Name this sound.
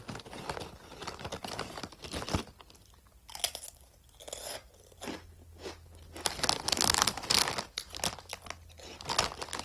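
chip chewing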